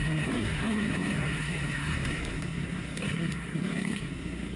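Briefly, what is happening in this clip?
Dirt bike engine revving up and down as the bike is ridden round a motocross track, over a rush of wind noise.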